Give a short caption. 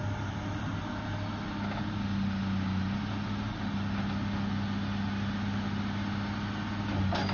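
Komatsu PC300 hydraulic excavator's six-cylinder diesel engine running steadily under working load as the machine digs and swings.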